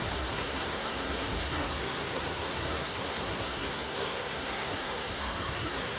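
Water rushing and splashing off a turning wooden waterwheel, a steady even noise. A brief high chirp sounds about five seconds in.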